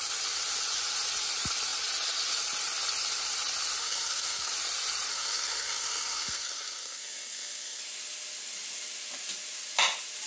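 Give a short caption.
Chunks of beef searing in hot oil in a pan.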